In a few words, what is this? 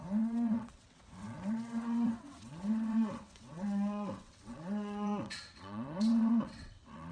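cow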